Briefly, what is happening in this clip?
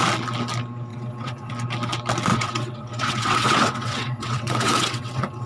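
A plastic courier pouch being handled and cut open with scissors: irregular crinkling rustles and snips over a steady low hum.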